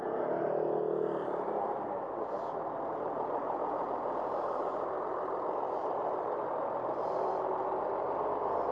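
Steady, loud street traffic close by, dominated by a large tour coach's diesel engine running alongside, with an engine hum most prominent about half a second in and again near the end.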